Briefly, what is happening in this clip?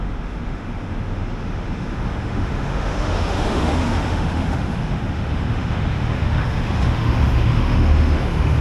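Street traffic.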